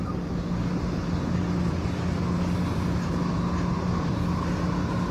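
Skateboard wheels rolling on smooth concrete, a steady low rolling noise as the skater rides toward the rail.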